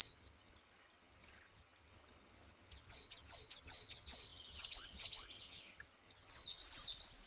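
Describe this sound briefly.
Coal tit singing: phrases of quick, high notes, each sliding downward, repeated again and again with short pauses between them.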